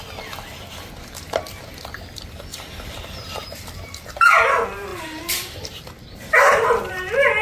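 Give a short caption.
A dog whining.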